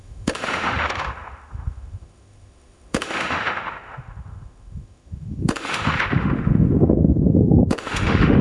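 Four single shots from a KelTec PMR-30 .22 Magnum pistol, fired slowly about two and a half seconds apart, each followed by a short fading echo.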